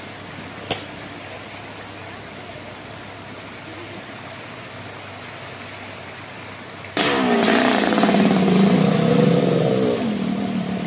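A steady rush of floodwater. About seven seconds in, it gives way abruptly to a small motorcycle's engine close by, revving up and down as the bike ploughs through knee-deep floodwater, with water spraying.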